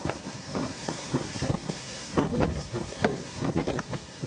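Gusty wind buffeting the microphone on the deck of a moving boat, over a steady hiss of water rushing past.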